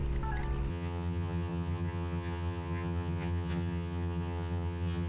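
A steady low hum and hiss of background noise, with a few faint clicks of a plastic action figure's parts being handled.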